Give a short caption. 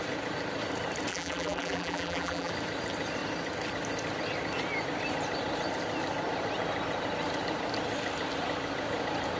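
Railway level-crossing warning bell ringing steadily and faintly, signalling an approaching train.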